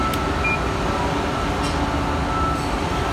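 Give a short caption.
Steady machine hum from an Amada HG1003 ATC press brake running during setup, with a few faint clicks.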